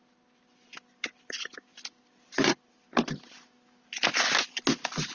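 Scattered clicks and rustling handling noises heard over a video-call line, with a louder knock about halfway through and denser rustling near the end, over a faint steady hum.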